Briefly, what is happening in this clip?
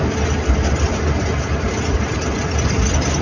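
A bus engine drones steadily while the bus is under way, heard from inside the driver's cabin along with road noise.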